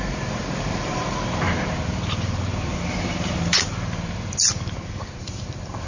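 Handling noise on a handheld camera's microphone as it is swung around: a low steady rumble, with two sharp knocks about a second apart near the middle.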